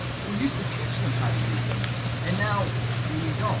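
A dog whimpering over distant voices and a steady low hum.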